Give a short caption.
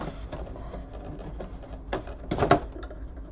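Hands working the top wing of a foam RC biplane free of its mounting pins: scattered small clicks and knocks with light rubbing of foam and plastic.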